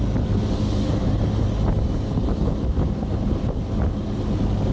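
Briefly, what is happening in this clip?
Alson inflatable boat under way, its outboard motor running with a steady hum, mixed with wind buffeting the microphone and the rush of water.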